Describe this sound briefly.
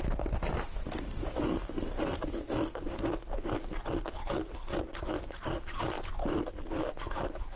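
Close-miked biting and chewing of a chunk of soft, snowy freezer frost: a dense, continuous run of quick crunches and crackles.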